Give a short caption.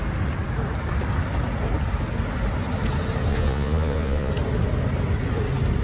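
Steady noise of traffic on an adjacent elevated freeway, tyres and engines blending into a continuous wash.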